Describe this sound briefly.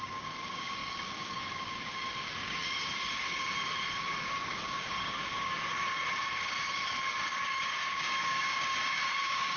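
B-52H Stratofortress's TF33 turbofan engines whining at taxi power.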